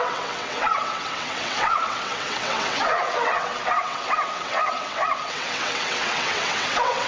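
Pit bull–type dogs yelping and whining, many short high-pitched calls in quick succession, strained at each other as they run on treadmills, over a steady background noise.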